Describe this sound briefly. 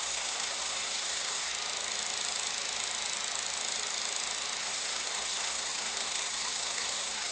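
16mm film projector running: a steady mechanical whir and clatter that does not change.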